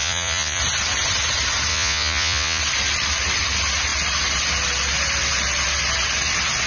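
Water jets of a stone fountain splashing steadily into its basin, a dense hiss with a low rumble beneath, starting abruptly.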